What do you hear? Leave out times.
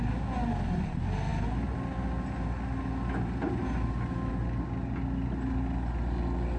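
Hydraulic excavator's diesel engine running under working load as it digs and swings. Its pitch dips and rises several times with the hydraulics. A few sharp knocks of bucket and rock come through.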